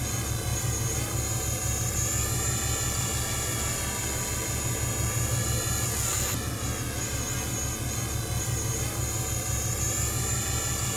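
A boat's engine running steadily with an even low throb, heard from on board. Its pitch dips and recovers briefly about six seconds in.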